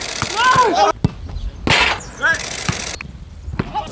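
A football being kicked back and forth over a net: several sharp thumps of foot on ball, the loudest about halfway through, with players' short shouts in between.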